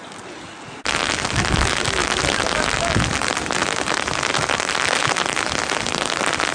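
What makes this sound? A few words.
rain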